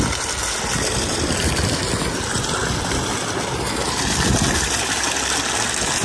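Steady rush of running water, with a soft low bump about four and a half seconds in.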